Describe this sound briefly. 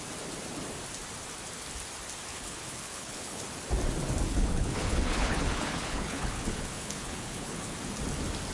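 Steady rain with thunder.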